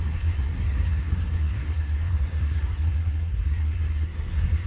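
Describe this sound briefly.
2015 Ducati Multistrada's L-twin engine running at a steady cruise of about 40 to 45 mph, under a heavy low rumble of wind on the bike-mounted microphone.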